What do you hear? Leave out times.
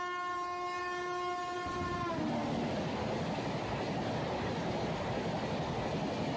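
An Indian Railways express locomotive's horn sounds two long blasts.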